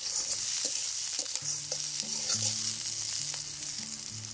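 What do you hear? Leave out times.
Sliced onions sizzling as they fry in hot oil in an aluminium karahi, stirred and scraped with a metal spatula.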